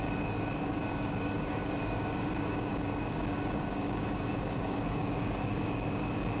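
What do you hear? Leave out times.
Small helicopter's engine and rotor heard from inside the cockpit, a steady loud drone with a constant hum, during a descending approach into a confined clearing.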